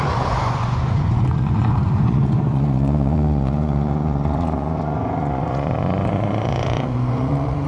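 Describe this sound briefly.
Modified cars' engines and exhausts as they pull away and accelerate past, the engine note climbing steadily in pitch.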